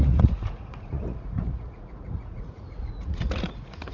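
Brown paper bag rustling and crinkling as it is handled and opened by hand, in scattered short crackles with a cluster about three seconds in. A low rumble at the very start.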